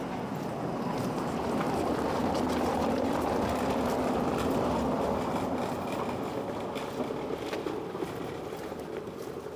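A motor vehicle passing by on the street: a rushing engine and tyre noise that grows to its loudest about two and a half seconds in, then slowly fades away.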